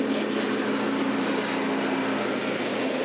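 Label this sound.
train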